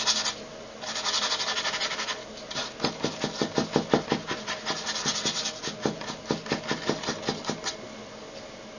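Paintbrush scrubbing oil paint onto the painting: two longer rubbing strokes, then a run of short quick strokes, about four a second, which stop about seven and a half seconds in.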